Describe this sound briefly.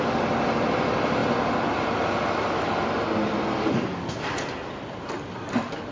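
Heavy scrap-yard machinery running with a steady, loud rumble and hiss.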